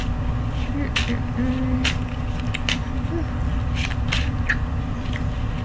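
A person chewing crunchy food: a series of sharp, irregular crunches, one every half second to a second.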